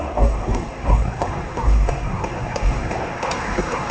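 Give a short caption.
Road noise and engine rumble heard from inside a moving car.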